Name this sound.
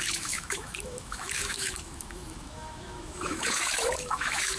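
footsteps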